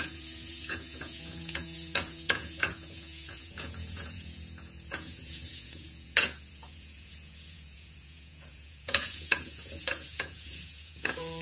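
Wooden spatula stirring whole cherry tomatoes in a small nonstick frying pan, knocking and scraping against the pan over a light sizzle. The sharpest knock comes about six seconds in, with another run of knocks around ten seconds.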